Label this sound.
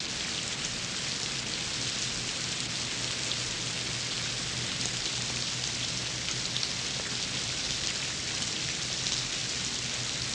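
hiss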